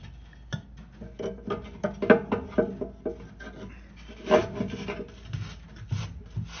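Firebricks being shifted by hand in a steel firebox: scraping and scuffing, with a few sharp knocks as brick meets brick and metal. The loudest knock comes about two and a half seconds in and another about four and a half seconds in.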